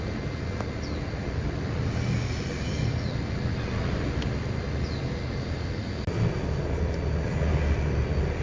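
Steady low background rumble with no clear single source, broken only by a few faint ticks.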